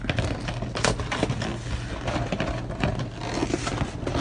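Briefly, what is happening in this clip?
Cardboard and plastic packaging of a trading card collection box being pried and torn open by hand.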